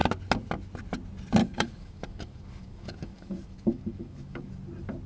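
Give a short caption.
Irregular clicks, knocks and scraping of a handheld action camera rubbing and bumping against rubber hoses and parts as it is worked into a car's engine bay.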